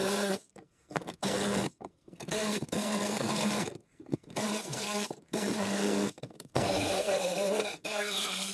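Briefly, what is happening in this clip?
Knocks and scrapes of rotten flooring and debris being pried and pulled out.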